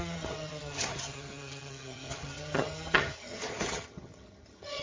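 A power tool's motor running at a steady pitch for about three seconds after a brief rise, then dying away, with a few sharp knocks of wood; the loudest knock comes about three seconds in.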